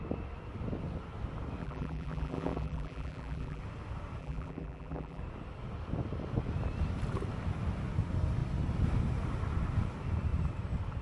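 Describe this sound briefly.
Wind buffeting the microphone and road rumble from a Teverun Fighter 11 electric scooter riding along, swelling louder at times.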